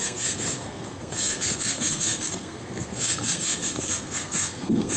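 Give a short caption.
A plastic bag of food crinkling and rustling in short bursts as hands work with it.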